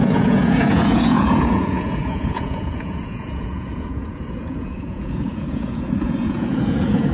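Brushless electric RC monster trucks driving hard on gravel. The motor whine and tyre noise are loudest about half a second in, and the whine falls in pitch as they pull away. The sound grows fainter, then builds again near the end.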